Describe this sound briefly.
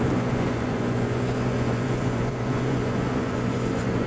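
Motorcycle engine at a steady cruise, heard from the rider's seat with wind rushing over the microphone.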